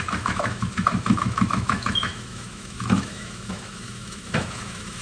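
Eggs with a splash of half-and-half being whisked with a fork in a small bowl: quick, even clicks of the fork against the bowl, about five or six a second, stopping about two seconds in, followed by two single knocks.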